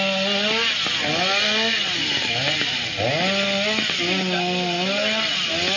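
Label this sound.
chainsaw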